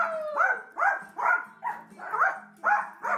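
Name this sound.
dog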